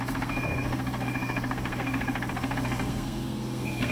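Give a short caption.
Case CX36B mini excavator's diesel engine running steadily.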